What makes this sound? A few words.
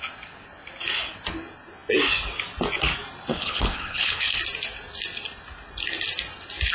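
card pack wrapper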